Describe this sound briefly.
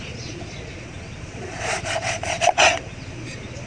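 Wooden pestle pounding chilies and garlic in an earthenware mortar.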